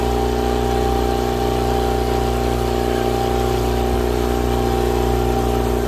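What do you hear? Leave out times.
Twin Mercury outboard motors running steadily at low trolling speed: a constant hum that keeps the same pitch throughout.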